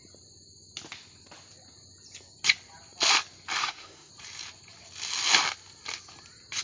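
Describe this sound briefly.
Coconut husk being torn off on an upright metal husking spike.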